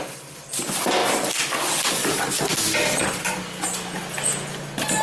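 Unpacking noise: a cardboard box and bubble wrap handled and rustled, with irregular knocks and clinks as plastic blender jars and parts are moved about.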